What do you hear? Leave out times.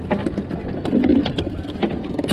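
Small baitfish flopping on a boat's deck: a dense run of quick, irregular taps and slaps.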